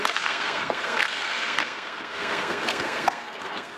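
Ice hockey skate blades scraping and carving on the ice, with several sharp clacks of sticks and puck.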